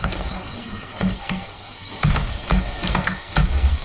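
Typing on a computer keyboard: irregular key clicks in short runs, with pauses between them.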